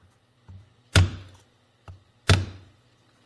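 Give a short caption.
Mallet striking a wooden driver to seat the left crankshaft oil seal into the Yamaha YL1's cast engine case.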